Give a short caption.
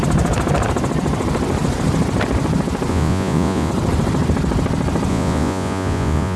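Helicopter in flight, heard from inside the cabin: a steady engine-and-rotor noise with a constant low hum.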